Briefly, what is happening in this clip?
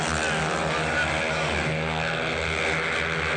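A pack of 500 cc single-cylinder long-track racing motorcycles racing together through a bend, their engines loud and steady, the pitch wavering up and down as the riders work the throttles.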